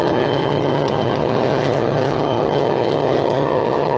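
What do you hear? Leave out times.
Model Class 59 locomotive's DCC sound decoder playing a recorded EMD 645 two-stroke diesel engine running steadily through its small onboard speaker, with the model hopper wagons rolling on the track.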